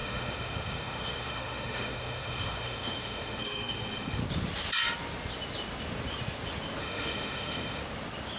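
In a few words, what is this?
birds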